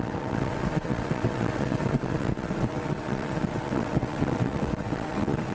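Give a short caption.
Tow boat's engine running at a steady pulling speed, a constant drone, with wind buffeting the microphone and the rush of water.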